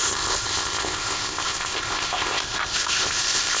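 Eggs frying in a small pan on a gas burner: a steady sizzle with frequent small crackling pops.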